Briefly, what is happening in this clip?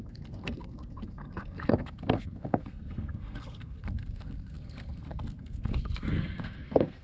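Water lapping against a plastic kayak hull under a steady low rumble of wind on the microphone, with many scattered knocks and taps on the hull.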